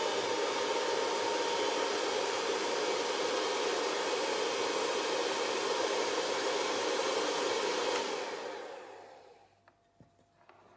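Electric hand mixer running at low speed, its beaters whipping egg whites into a light foam in a stainless steel bowl: a steady whir that stops about eight seconds in and winds down over a second or so.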